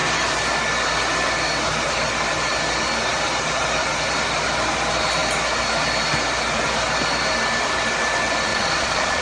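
A motor-driven blower running steadily: an even rushing noise with a faint high whine that does not change.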